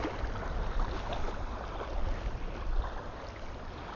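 Wind buffeting the microphone, a steady low rumble, over small waves lapping at a gravel lakeshore.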